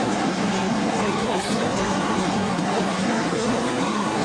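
Fishing boat's engine running with a loud, steady drone and a low hum.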